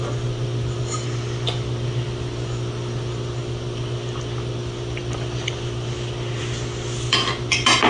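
Metal butter knife clinking and scraping while spreading blueberry jam. There is a cluster of sharp clinks about seven and a half seconds in, over a steady low hum.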